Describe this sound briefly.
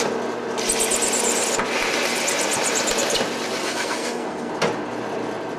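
Drill press running as its bit cuts a hole through the top of a clear plastic storage container.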